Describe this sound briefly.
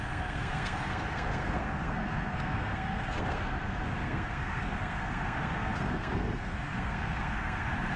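Steady wind rush and road noise from a racing bicycle riding at speed in a criterium, with a thin steady hum running throughout.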